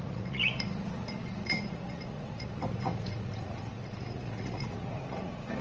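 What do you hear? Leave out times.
Budgerigars bathing in a shallow ceramic dish of water: a few faint, scattered clicks and small splashes over a steady low hum.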